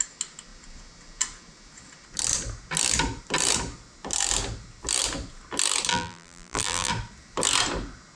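Hand ratchet wrench clicking in repeated strokes as it turns a bolt on an outboard's water pump housing. After a couple of seconds of faint clicks, about ten strokes come at an even pace, a little under one a second.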